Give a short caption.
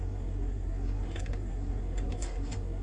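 Kubota KH-60 mini excavator's diesel engine idling steadily.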